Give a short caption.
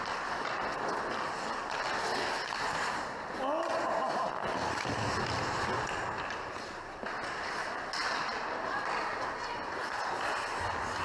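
Ice hockey skates scraping and carving on rink ice, with scattered sharp knocks of sticks and puck.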